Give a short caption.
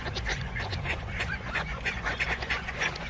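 A large flock of mallards quacking, many calls overlapping in a constant chatter.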